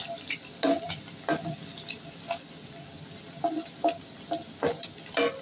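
Wooden spatula knocking and scraping against an aluminium pan as strips of beef are stirred in hot oil: scattered short knocks a second or so apart, the loudest near the end, over a faint frying sizzle.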